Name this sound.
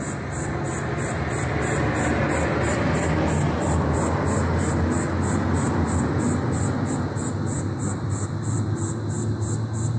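cricket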